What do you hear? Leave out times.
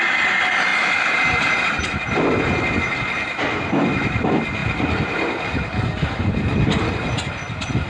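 Tractor engine driving a cable winch that hauls a digging bucket up a well shaft.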